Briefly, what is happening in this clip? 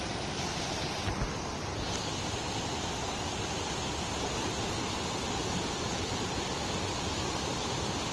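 Small rocky river rushing over rocks and little cascades, a steady even rush of water.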